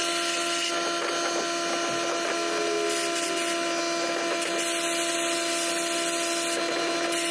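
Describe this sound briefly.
Abrasive blasting in a sandblast cabinet: a steady hiss from the blast gun stripping a cast iron part, over a constant hum.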